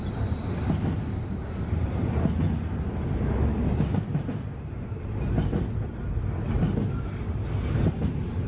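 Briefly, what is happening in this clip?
Double-stack container train's well cars rolling past: steady rumble with wheel clatter over the rail joints.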